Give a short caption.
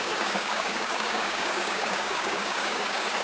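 Stream water flowing, a steady, even rush with no let-up and almost no deep rumble.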